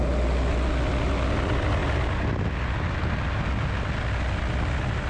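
Helicopter in flight: steady, loud rotor and engine noise, with wind rushing through the open cabin door.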